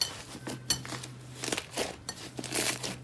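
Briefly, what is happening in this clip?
Hands squeezing and stretching slime, with scattered soft crackles.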